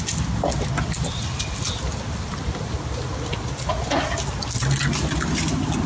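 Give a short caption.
Backyard hens clucking in short calls while they feed, over a scatter of sharp taps as they peck at food in the straw.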